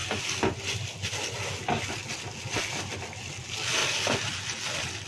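Plastic glove crinkling and rustling as a gloved hand turns a raw tilapia and rubs spice paste onto it on a plate, with a few light clicks.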